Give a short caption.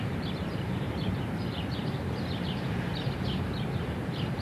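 Many small birds chirping in quick, overlapping short calls over a steady low city hum.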